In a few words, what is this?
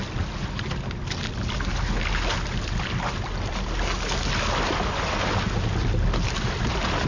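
wind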